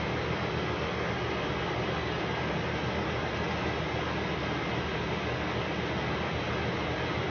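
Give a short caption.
A loud, steady mechanical drone that holds one even level throughout, with a dense hiss and faint steady tones and no strikes or changes.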